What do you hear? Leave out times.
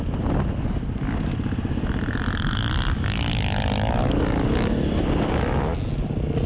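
Dirt bike engine running hard while riding.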